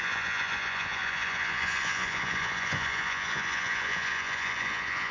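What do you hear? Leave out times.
HO-scale model freight train rolling slowly along the track: a steady whir of metal wheels on rails and the locomotives' motors, with no breaks.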